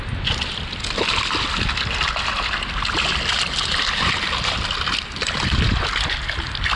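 A hooked trout thrashing and splashing at the water's surface beside a kayak, the splashing starting about half a second in. Wind rumbles on the microphone underneath, with a stronger gust about five and a half seconds in.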